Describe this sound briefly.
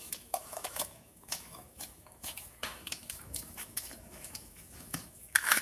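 Hands kneading and squeezing slime: irregular wet clicks, crackles and pops from the squished slime.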